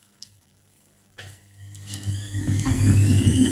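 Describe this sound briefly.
A small knock.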